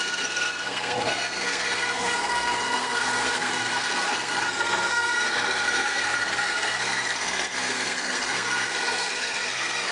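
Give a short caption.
Ryobi bandsaw cutting through Kydex sheet: a steady, loud hiss with a thin whine over the running motor as the blade works through the plastic.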